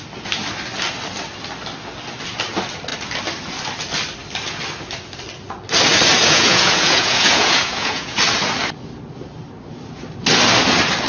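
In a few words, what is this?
paper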